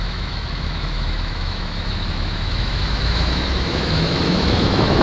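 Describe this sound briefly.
Motorcycle engine idling in stopped traffic.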